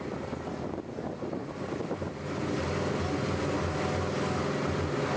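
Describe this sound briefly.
A motor or engine runs steadily with a constant hum.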